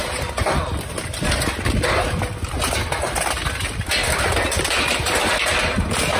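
Armored combat melee: repeated clanks and knocks of steel weapons striking steel plate armor as knights fight at close quarters.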